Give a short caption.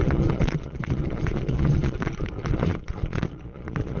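Fat-tire bicycle rolling over packed snow: a continuous rumble of the knobby tires with frequent clicks and rattles from the bike.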